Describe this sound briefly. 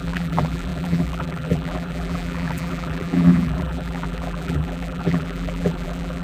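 Heavy rain pouring down, with scattered low thumps.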